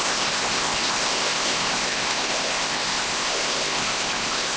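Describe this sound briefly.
Small waterfall: thin streams of water running down a rock face and splashing into a shallow pool, making a steady, even rush with a hissy edge.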